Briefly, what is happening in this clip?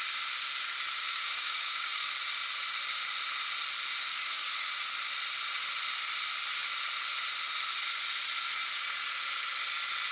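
Milling machine cutting a zigzag oil-groove pattern into a lathe saddle with a small ball end mill under flowing coolant: a steady, high hissing run with a few held tones.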